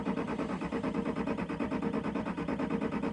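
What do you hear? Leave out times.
Starter motor cranking a diesel truck engine with a steady rhythmic chug, its fuel system just bled of air after sitting for months.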